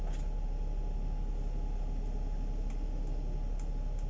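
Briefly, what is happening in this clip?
Steady low rumble of a KMB bus's engine and running gear, heard from inside the passenger cabin.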